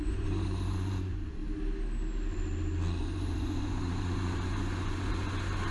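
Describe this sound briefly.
John Deere 7530 Premium tractor's six-cylinder diesel running under way, heard close up over the bonnet.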